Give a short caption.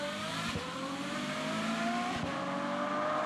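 Ferrari F12 Berlinetta's naturally aspirated V12 through an IPE Innotech exhaust, accelerating hard as the car pulls away.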